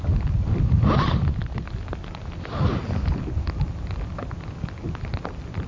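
Wind buffeting the microphone with a rough low rumble, and two louder rushes about one and three seconds in. Scattered light ticks of raindrops striking the camera's plastic rain cover run through it.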